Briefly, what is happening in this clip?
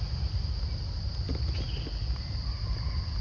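Insects droning steadily in the forest, one unbroken high-pitched tone over a low rumble.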